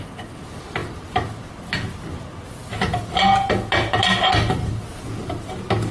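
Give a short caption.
Steel spanner clicking and knocking against a sawn section of cast aluminium alloy wheel rim as it is levered back and forth to break it off.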